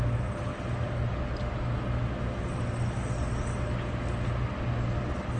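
The drag of a light spinning reel slips as a hooked fish pulls line, a sign of a fairly big fish. It is heard faintly over a steady low rumble.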